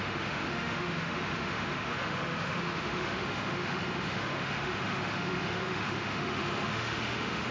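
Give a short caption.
Diesel engine of an Eicher 555 tractor running steadily, with a few brief knocks along the way.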